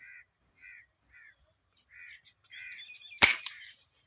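A crow cawing over and over, about two short caws a second. About three seconds in, a single sharp shot from a Beeman Silver Kodiak X2 break-barrel air rifle, the loudest sound here.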